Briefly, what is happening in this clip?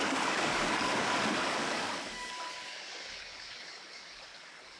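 A shallow rocky stream running.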